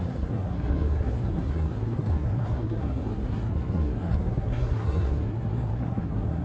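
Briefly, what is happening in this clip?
Inside a moving city bus: steady low engine and road rumble.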